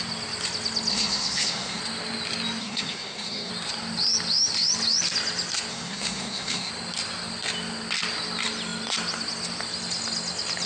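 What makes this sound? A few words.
bird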